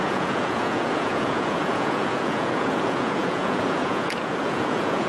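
Steady, even rushing noise, with one sharp click about four seconds in as a grilled river shellfish shell is handled and pried open with a stick.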